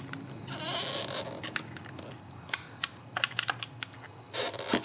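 Flat screwdriver prying a rubber fuel line off a small motorcycle carburetor, metal against metal: a scraping rub about a second in, a string of small sharp clicks and taps, then another short scrape near the end.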